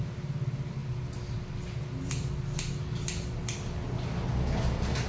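Hairdressing scissors snipping through wet hair: a quick run of sharp snips through the middle, then a few more scattered near the end, over a steady low hum.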